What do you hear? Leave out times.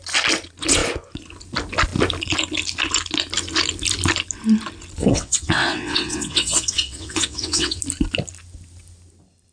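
Close-miked eating of malatang, a spicy Chinese hot-pot soup: wet slurps of broth from a spoon and of noodles, with chewing between them.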